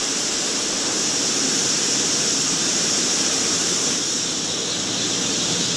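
Steady hiss of hatchery machinery and ventilation. From about halfway, many baby chicks peep faintly, growing clearer near the end.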